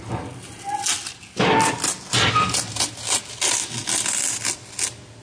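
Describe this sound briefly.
Masking tape being peeled off the plastic case of a freshly spray-painted calculator.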